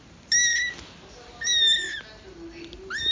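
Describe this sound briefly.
Young kitten meowing.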